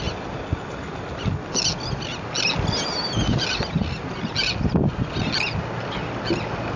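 Birds squawking repeatedly in short, wavering calls over steady background noise, with a dull thump about four and a half seconds in.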